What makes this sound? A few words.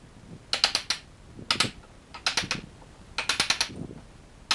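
chisel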